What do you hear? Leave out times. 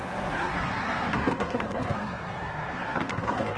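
Road traffic: cars driving past a railroad grade crossing.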